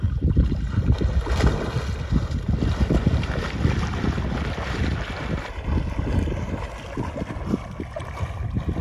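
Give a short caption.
A dog splashing through river water and swimming while fetching a stick.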